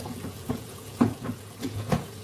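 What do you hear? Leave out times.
Kitchen tap running into a sink during hand dishwashing, with scattered clinks and knocks of a metal strainer and utensils.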